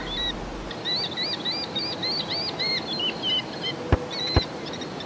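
Outdoor ambience with a bird chirping in a quick run of rising-and-falling chirps over a faint steady hiss. About four seconds in come two short low thumps in quick succession.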